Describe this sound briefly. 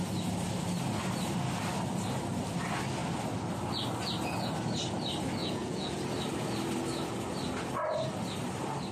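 A dog barking now and then in short bouts.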